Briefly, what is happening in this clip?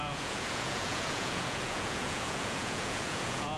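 River water rushing through rapids and over boulders in a narrow canyon: a steady, unbroken rush.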